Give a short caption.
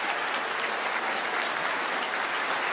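Theatre audience applauding steadily.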